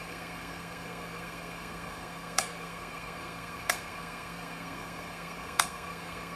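Motorised model display turntable running, a faint steady hum with a thin whine over it. Three sharp clicks come in the middle, spaced a second or two apart.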